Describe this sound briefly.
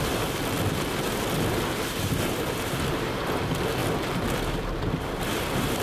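Heavy rain and squall-line wind from a severe thunderstorm beating on a car, heard from inside the cabin as a dense, steady roar.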